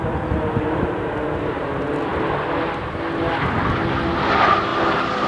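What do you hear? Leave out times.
Pilatus PC-9 turboprop trainers flying past, a drone of several engine and propeller tones over a low rumble.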